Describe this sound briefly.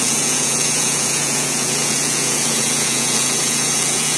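Woodland Mills HM122 portable bandsaw mill's 7 hp engine running steadily under load as its band blade saws lengthwise through a sycamore log, with an even pitch.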